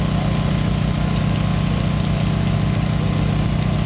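An engine idling steadily, giving a low, even hum that doesn't change.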